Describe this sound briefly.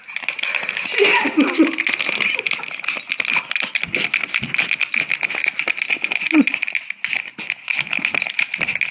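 Yorkshire terrier attacking an iPod touch on a shag carpet: rapid, irregular clicks and scratches of claws and teeth on the device.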